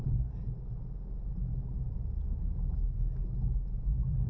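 An electrofishing boat's motor running with a steady low drone.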